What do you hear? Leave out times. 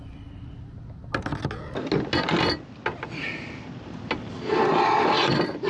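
Knocks and clatter from an aluminium-framed solar panel being lifted onto metal roof-rack crossbars and set in place.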